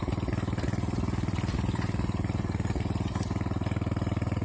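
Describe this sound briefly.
Walk-behind tractor's engine running steadily under load as it drives steel lug wheels through the soil between crop rows, weeding.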